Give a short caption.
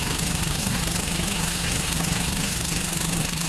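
Pressure washer running steadily under load, a loud continuous machine hum with the hiss of the water jet on top.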